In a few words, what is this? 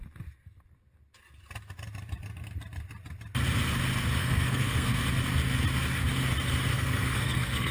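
motorcycle engine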